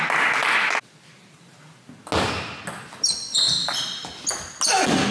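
Celluloid-type table tennis ball being struck back and forth in a rally, sharp clicks of bat hits and table bounces every half second or so, echoing in a large hall. About a second in, the sound cuts to dead silence for over a second before the rally clicks begin.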